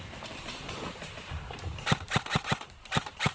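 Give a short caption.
Krytac Trident MK-II CRB airsoft electric rifle firing: a quick run of about half a dozen shots, a short pause.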